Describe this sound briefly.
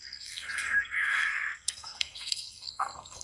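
Birds chirping with a thin, steady high insect trill, over scattered scuffs and rustles.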